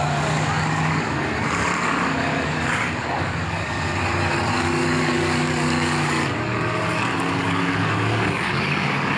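Monster truck engines running loud, the engine note shifting up and down in pitch over a dense wash of noise.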